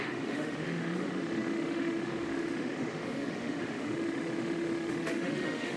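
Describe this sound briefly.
Inside a WMATA Kawasaki 7000-series Metro railcar starting away from a station after the doors close: steady running noise and propulsion hum, with a tone that fades in and out.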